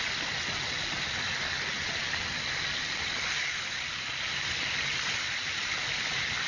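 Chicken breasts frying in hot oil in a large pan: a steady sizzle over a constant low mechanical hum, with a couple of light clicks as the pieces are turned with tongs.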